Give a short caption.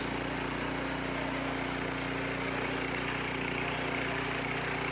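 A Briggs & Stratton 208cc single-cylinder four-stroke engine on a two-stage snowblower runs steadily on its first start.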